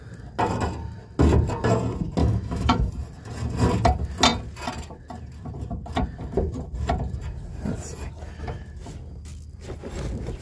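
Hand socket ratchet clicking in irregular runs as a bolt at the transmission mount is worked loose through a long socket extension.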